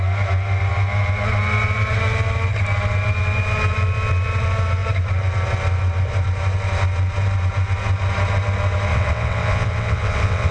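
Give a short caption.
Formula Mazda race car's Mazda rotary engine at racing speed, heard onboard. The engine pitch climbs steadily under acceleration and breaks off several times for shifts or lifts into corners, over a steady low wind rumble.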